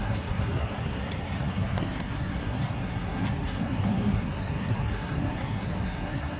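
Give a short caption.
Steady rain falling, with scattered drop ticks.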